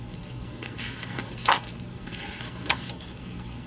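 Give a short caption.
Pages of a hardcover picture book being opened and turned.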